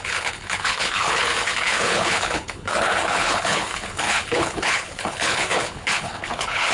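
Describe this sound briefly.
Latex modelling balloons rubbing, squeaking and crackling as a long white balloon is twisted and wrapped around a balloon sculpture.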